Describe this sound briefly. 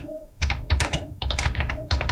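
Keystrokes on a computer keyboard.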